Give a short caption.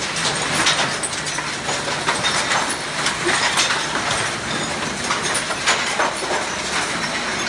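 Rotating trommel screen running with mixed rubbish tumbling through its perforated steel drum: a steady hum under continuous, irregular clattering and knocking.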